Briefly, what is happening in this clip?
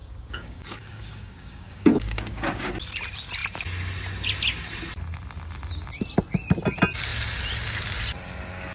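Birds chirping over outdoor ambience.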